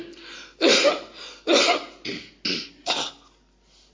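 A man coughing in a fit of about six coughs, the first the loudest and the rest weaker and shorter, dying away after about three seconds.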